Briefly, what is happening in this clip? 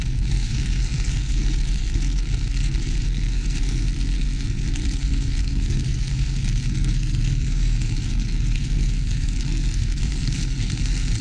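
Heavy rain hissing on a car's roof and windscreen, heard from inside the moving car, over a steady low rumble of engine and tyres on the wet road.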